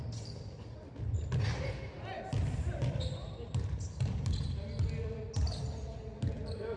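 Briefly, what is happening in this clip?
Basketball bouncing on a hardwood gym floor during a pickup game, a series of sharp, irregular knocks, with players' voices calling out in a large, echoing gym.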